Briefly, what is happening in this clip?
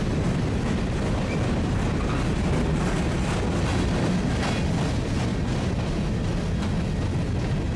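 Freight train cars rolling past: a steady rumble of steel wheels on the rails.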